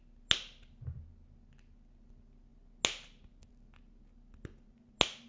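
Three sharp snaps, a little over two seconds apart, each ringing out briefly, with a soft low knock shortly after the first.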